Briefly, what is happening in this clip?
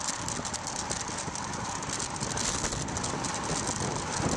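Road bike coasting fast downhill: the rear freewheel hub ticking, with frequent clicks and rattles over a steady rush of wind on the microphone.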